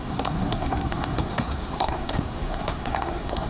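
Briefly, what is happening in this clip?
Phillips screwdriver driving a small screw into the plastic bottom cover of a netbook: a run of faint, irregular light clicks and ticks as the screw is turned home.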